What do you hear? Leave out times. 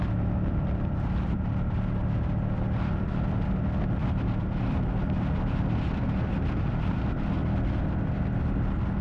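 Ducati Panigale 899's L-twin engine running under way at a steady pitch, with wind rushing over the microphone.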